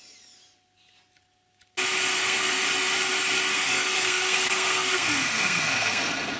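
Vitamix blender motor starting suddenly about two seconds in and running at full speed with a steady whine, blending whole tomatoes, garlic and leaves into a purée. Near the end its pitch falls as the blade slows and the sound dies away.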